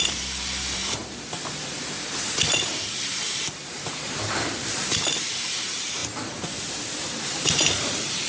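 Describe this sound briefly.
Automatic carton folding and gluing machine running.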